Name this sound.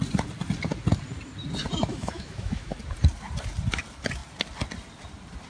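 horse hooves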